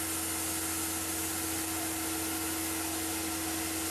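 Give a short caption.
Tormach PCNC 1100 CNC mill's spindle running with a steady whine while an end mill cuts a thin steel sheet, over a steady hiss.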